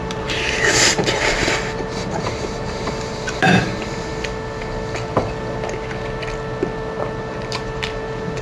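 A person eating off a plate with a metal fork: a short stretch of noisy mouth sounds as a forkful of stringy melted cheese goes in, then a sharp clink of the fork on the plate about three and a half seconds in, followed by a few lighter clicks. A faint steady hum runs underneath.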